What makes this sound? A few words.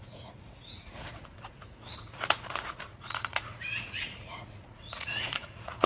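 soil handling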